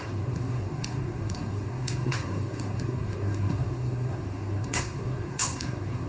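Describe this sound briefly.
A whole chicken singeing over a gas stove flame.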